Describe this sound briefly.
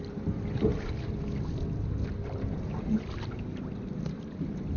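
Single-blade paddle strokes from a kneeling canoeist: the blade splashing into and out of the water, with water running off it, over wind noise on the microphone.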